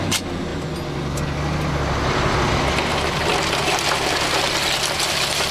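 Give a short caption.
Dump truck engine running steadily while the bed is hoisted.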